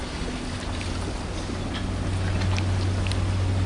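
Low steady hum of a ship, growing louder through the second half over a low rumble.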